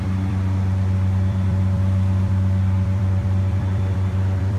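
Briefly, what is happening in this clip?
Airboat engine and propeller running at a steady cruise: a loud, unbroken drone with a strong low hum.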